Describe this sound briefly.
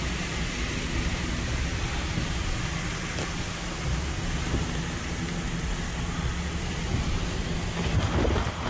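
Hurricane wind and heavy rain roaring steadily.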